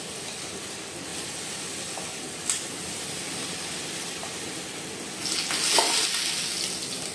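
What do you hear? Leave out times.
Semolina (sooji) batter sizzling as it is poured onto a hot, oiled nonstick tawa and spread with a spoon.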